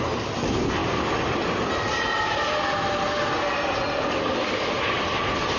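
Bowling balls rolling down wooden lanes: a steady rumble, with a thump about half a second in.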